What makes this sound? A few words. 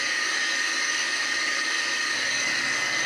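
milling machine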